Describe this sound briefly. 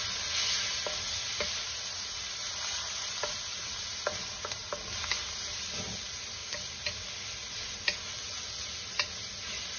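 Onion, shredded carrot and garlic sizzling in sesame oil in a wok, with a steady hiss. A wooden spatula stirs them, making scattered light clicks and scrapes against the pan.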